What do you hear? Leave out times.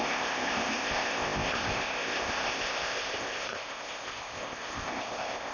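Outdoor ambience at a waterhole with a herd of Cape buffalo: a steady high-pitched drone over a hiss, with scattered faint animal sounds.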